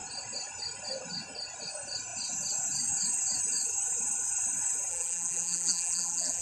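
Night insects calling: a steady high-pitched trill that grows louder a little over one and a half seconds in, with a second insect chirping about four times a second that pauses midway and starts again near the end.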